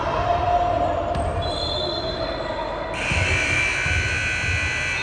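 A basketball bouncing on a gym court during a game, with a cluster of steady high-pitched tones coming in about halfway through and growing louder.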